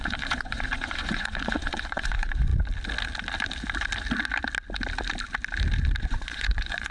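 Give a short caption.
Water heard underwater through a snorkeller's camera: muffled sloshing and gurgling with many small clicks and knocks, a few low swells of rumble, and a steady high whine throughout.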